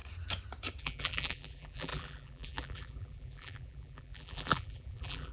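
Tall cardboard trading cards being fanned and slid against one another in the hand: faint, irregular light clicks and rustles.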